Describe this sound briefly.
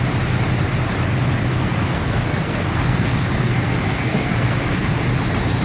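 Recycling ballast washing plant of a ballast-cleaning train running with a loud, steady rush and low hum.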